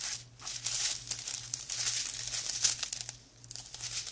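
Crinkling of a strip of small sealed plastic bags of diamond-painting drills being handled and flexed, irregular and crackly, with two brief lulls.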